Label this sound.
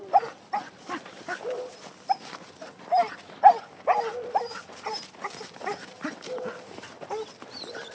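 dog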